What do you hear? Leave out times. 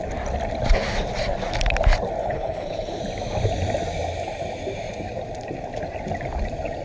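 Underwater sound heard through a GoPro's waterproof housing: a steady muffled water hiss with scattered low thumps and knocks.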